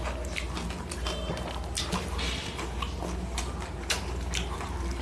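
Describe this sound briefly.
Close-miked eating by hand: wet chewing and lip smacks, with fingers mixing rice and curry on steel plates, heard as many irregular short clicks and smacks over a steady low hum.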